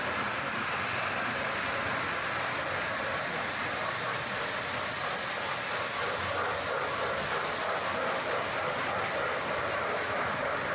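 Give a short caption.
Model trains running on a layout: a steady whirring rumble of wheels and motors on metal track.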